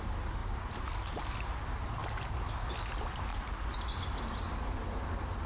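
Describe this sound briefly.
Riverside outdoor ambience.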